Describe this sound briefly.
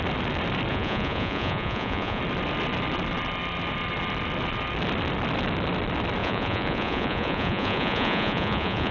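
The engine of a radio-controlled model Sopwith Camel, heard together with rushing air from a camera mounted on the plane in flight; loud and steady.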